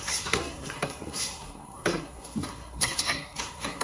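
A few light, scattered clicks and knocks of a metal entry handleset being handled and seated against a door as it is held in place.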